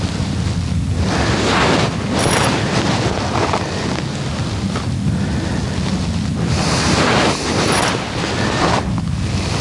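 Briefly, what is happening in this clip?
Outdoor wind noise on the microphone: a steady low rumble.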